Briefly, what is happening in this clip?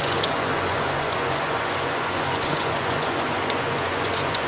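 A steady, even hiss with faint, scattered light ticks of stiff plastic basket wire strands being handled and knotted.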